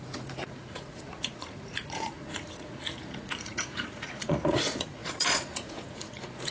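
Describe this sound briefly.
Close-miked eating: chewing and wet mouth clicks, with small clicks of plastic spoons against plastic take-out trays.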